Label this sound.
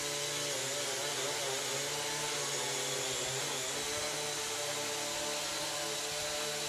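drone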